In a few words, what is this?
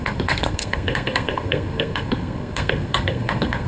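clicking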